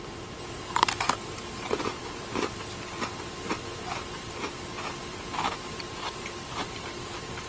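A person bites into a Coca-Cola Oreo sandwich cookie with a crisp crunch about a second in, then chews it with a run of softer, irregular crunches.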